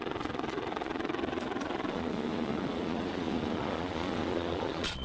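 CH-53 heavy-lift helicopter hovering close by with a slung load, its rotors giving a steady rapid chop over the turbine noise. About four and a half seconds in, a few sharp knocks and low thumps come in.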